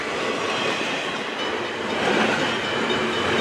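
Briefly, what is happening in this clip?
Double-stack intermodal container cars of a freight train rolling past close by.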